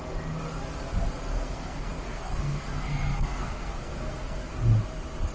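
Engine and road noise inside a moving vehicle's cab as it drives off along the road, a steady low rumble with a brief low thump about five seconds in.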